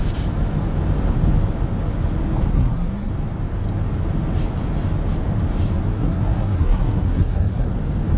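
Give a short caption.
Steady low rumble of a moving vehicle heard from inside its cabin, with no other sound standing out.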